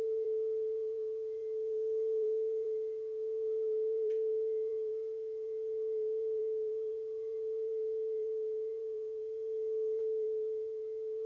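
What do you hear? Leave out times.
A singing bowl sustaining one steady mid-pitched note.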